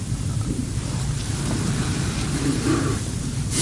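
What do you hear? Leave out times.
A low rumble that grows steadily louder.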